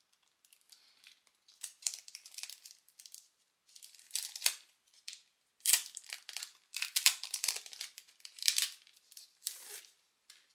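Clear plastic sticker-sheet sleeves and a paper wrapper crinkling and rustling as they are handled, in irregular bursts that are loudest in the second half.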